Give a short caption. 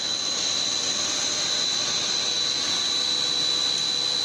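LD (low-density polyethylene) blown-film extrusion line running: a steady machine drone with a constant high whine.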